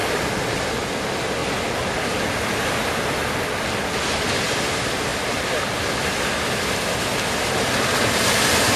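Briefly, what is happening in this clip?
Large ocean waves breaking in heavy surf.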